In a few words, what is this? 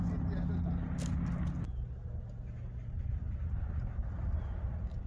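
chainsaw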